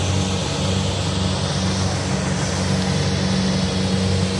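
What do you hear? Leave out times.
Kubota DC-70 combine harvester's diesel engine running steadily with a constant low hum.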